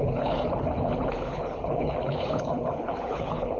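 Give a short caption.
Water rushing and splashing along the hull of a Stealth 457 fishing ski as it is paddled downwind through open-sea chop, with the paddle blades dipping in at uneven intervals.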